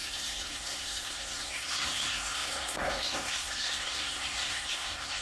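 Chicken in green chutney gravy sizzling steadily as it fries in a nonstick wok over a gas flame, with one short knock about two and a half seconds in.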